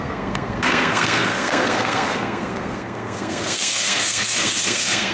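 A painted wooden board being sanded by hand: a gloved hand rubs a sanding pad across the surface in scratchy back-and-forth strokes, fastest and loudest about three and a half to five seconds in.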